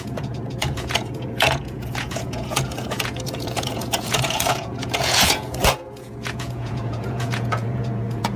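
Plastic clicks and clacks as the cash box of a vending machine's bill acceptor and its plastic panels are opened and handled, over a steady low hum. A rustling stretch about five seconds in ends in one sharp snap near six seconds.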